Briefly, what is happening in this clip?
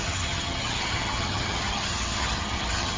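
DOFF superheated-steam cleaner at work on stonework: steam hissing from the lance over the steady low hum of the machine's engine.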